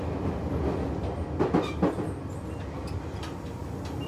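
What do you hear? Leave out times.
Running noise inside a Tokyo Metro 7000 series electric motor car at speed: a steady rumble of wheels on rail, with scattered sharp clacks as the wheels cross rail joints.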